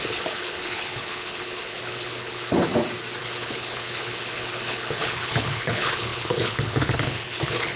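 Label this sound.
frying pan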